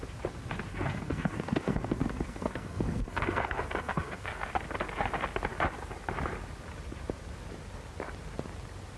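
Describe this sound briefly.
Horses' hoofbeats on dry ground.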